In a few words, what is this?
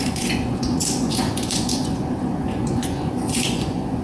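fruit peeling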